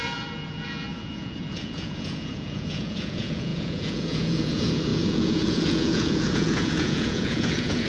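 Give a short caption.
A passenger train running past close by, its wheels clattering steadily over the rail joints.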